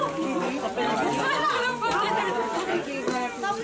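Several people talking at once in overlapping chatter, with a thin high held tone in the background for a couple of seconds in the middle.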